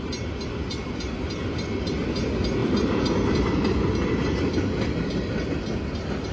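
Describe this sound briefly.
Freight train of open-top hopper and gondola cars rolling past: a steady heavy rumble with the rhythmic clatter of wheels over rail joints, swelling now and then.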